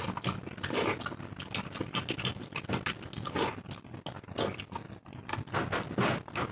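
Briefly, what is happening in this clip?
Two people eating water-soaked rice (panta bhat) by hand: a steady run of short, irregular wet smacks and clicks from chewing and from fingers mixing the soaked rice.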